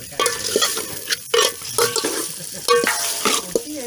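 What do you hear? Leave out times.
Steel spoon stirring chicken pieces frying in oil in a metal pot, scraping and knocking against the pot again and again so that it rings briefly after each knock, over a steady sizzle.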